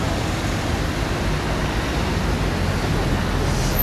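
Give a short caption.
Berlin S-Bahn electric trains at a station.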